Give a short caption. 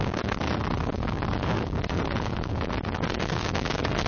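Motorcycle engine running at a steady cruising speed.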